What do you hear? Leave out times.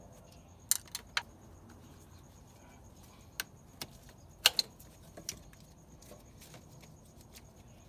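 Hand tools clicking and knocking against metal hose clamps and fittings in a car engine bay, a few sharp clicks spread out.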